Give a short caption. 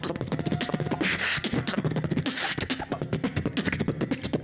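Solo human beatboxing into a handheld microphone: a fast, dense stream of percussive mouth sounds over a steady low bass.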